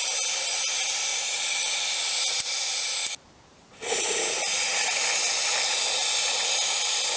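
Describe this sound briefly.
Powder coating gun spraying.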